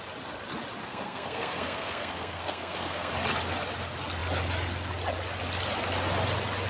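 Small waves washing and breaking over a rocky reef in shallow water, with a low steady rumble underneath that grows a little stronger about halfway through.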